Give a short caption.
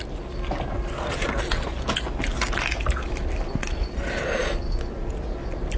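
Close-miked eating of boiled spicy crayfish: shells cracking and peeling in wet, sticky fingers with many small clicks and crackles, and chewing and biting at the mouth, with a few louder bursts.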